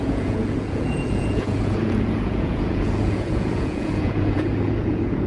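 Steady low mechanical hum and rumble, even in level throughout, with no distinct single events standing out.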